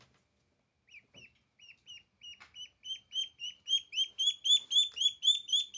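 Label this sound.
duckling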